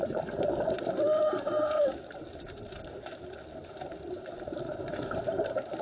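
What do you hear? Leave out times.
Scuba diver breathing through a regulator underwater.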